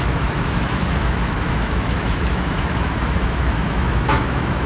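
Steady, distant low rumble of a Boeing 737-800's CFM56-7B turbofan engines as the airliner flies over, with one short sharp sound about four seconds in.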